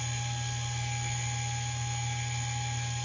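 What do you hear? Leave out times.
Spindle of a 6040 CNC router running, a steady electric whine.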